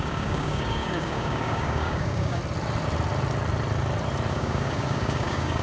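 Motorcycle engine running at a steady speed while riding, a low even hum over a rushing haze of wind and road noise.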